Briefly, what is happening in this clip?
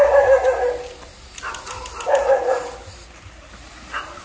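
Several short, pitched animal calls.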